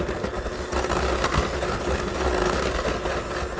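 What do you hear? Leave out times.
Electric hand mixer running at a steady speed, its beaters creaming butter and brown sugar in a glass bowl.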